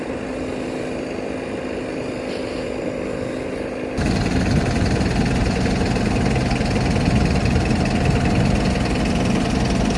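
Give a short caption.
Engines of fire engines and other emergency vehicles idling: a steady low running hum whose level jumps up and down abruptly a few times.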